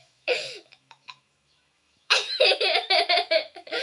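A young child laughing: a short laugh about half a second in, then after a pause a long run of quick, pulsing giggles from about two seconds in.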